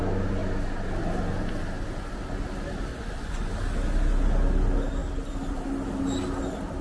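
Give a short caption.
Street traffic: a motor vehicle's engine running close by.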